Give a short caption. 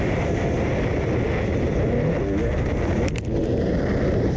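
2001 Honda CR250R motocross bike's two-stroke single-cylinder engine being ridden hard, revving up and falling off again over and over as the throttle is worked.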